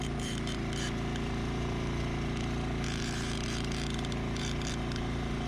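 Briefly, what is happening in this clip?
Small outboard motor running steadily at low speed, a constant rattling hum, with scattered short clicks here and there.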